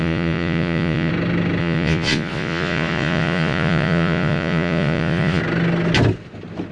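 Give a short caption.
Tractor diesel engine idling steadily, heard from inside the cab.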